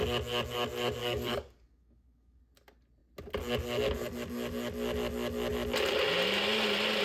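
NutriBullet personal blender running on a load of chunky fruit, its motor sound pulsing unevenly as the blade chops through. It stops for about two seconds, starts again, and about six seconds in becomes louder and steadier as the mix turns to a smooth smoothie.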